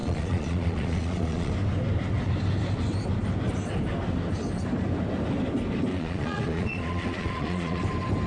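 Narrow-gauge steam train carriages running steadily over the rails, heard from a carriage window: a constant rumble with clickety-clack of the wheels. A thin steady high tone sounds for about three seconds near the end.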